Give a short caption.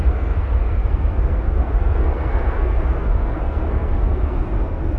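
Jet engines of an Avianca Cargo Airbus A330 freighter at takeoff power: a deep rumble that fades steadily as the aircraft rolls away down the runway and climbs out.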